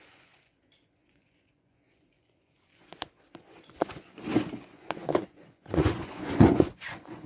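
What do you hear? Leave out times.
Hands handling an EVERKI wheeled laptop trolley bag: its fabric rustling and contents shifting, with small knocks, in irregular bursts.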